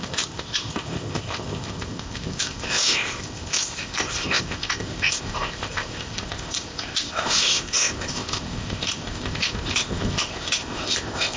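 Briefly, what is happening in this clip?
Close-miked eating: a person biting and chewing food, with many irregular sharp clicks and crunches, over a steady low hum.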